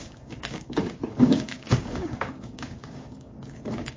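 A blade cutting and scraping through packing tape on a cardboard box, with crinkling tape and irregular sharp clicks and scrapes against the cardboard.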